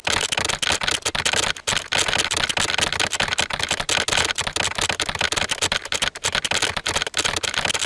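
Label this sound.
keyboard typing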